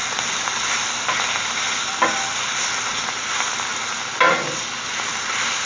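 Chicken pieces sizzling steadily in olive oil on a hot Camp Chef flat-top griddle. Two sharp clicks cut through the frying, the louder one about two-thirds of the way through.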